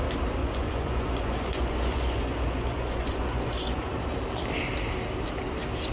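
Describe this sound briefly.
Colored origami paper being folded and creased flat by hand.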